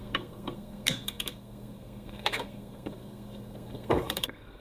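Hand wrench ratcheting in scattered clicks as triple-tree clamp bolts are tightened toward 45 foot-pounds, with a louder knock of metal on metal near the end, over a steady low hum.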